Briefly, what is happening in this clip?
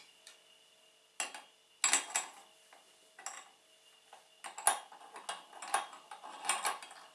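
Metal parts of an electric meat grinder clinking and clattering as they are handled and fitted, knocking against each other, the stainless-steel head and a plate. The clatter comes in irregular spells with quiet pauses between them.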